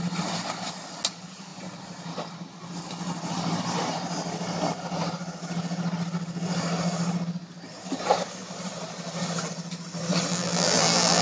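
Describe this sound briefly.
Lifted Jeep Wrangler's engine running at low, steady revs as it crawls along a leaf-covered trail, with a couple of sharp cracks from under the tyres.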